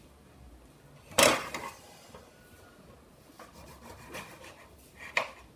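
Kitchen handling noises while lemons are squeezed by hand into a blender jar: one sharp knock about one and a half seconds in, then a few lighter knocks and rubbing, and another knock near the end.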